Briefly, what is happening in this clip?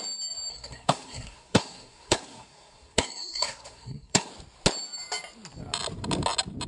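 Pistol shots fired in quick strings, with steel targets ringing with a metallic clang after hits.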